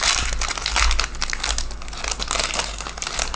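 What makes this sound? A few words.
card pack wrapper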